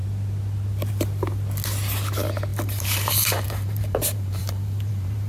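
A watch presentation box being handled by hand: a sharp click about one and a half seconds in, a scraping rustle of the box's card and plastic, then a few more clicks and taps. A steady low hum sits underneath.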